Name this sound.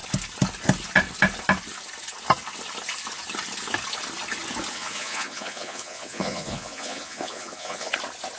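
knocking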